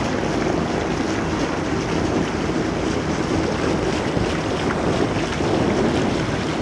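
Steady wind noise on the microphone over water rushing past the hull of a moving sailing catamaran, with a faint steady hum underneath.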